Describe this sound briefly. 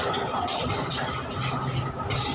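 Stirring in a stainless steel bowl: a utensil clinks and scrapes against the metal in irregular taps.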